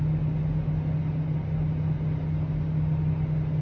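Steady low mechanical hum with an even faint hiss over it: household machinery running, with no other events.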